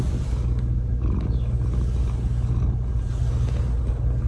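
Domestic cat purring, a low steady rumble.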